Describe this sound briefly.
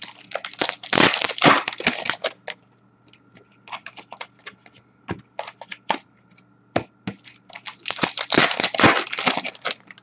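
Upper Deck Series 1 hockey card pack wrappers torn open one after another.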